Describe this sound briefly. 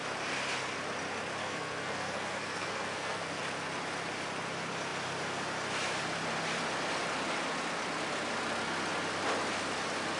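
Morbark 1200 tub grinder's engine running steadily under heavy machine noise.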